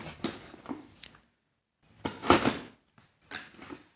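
Rustling and scraping of a smartphone and its cardboard box being handled as the phone is lifted out, in short bursts with a louder rustle a little past halfway.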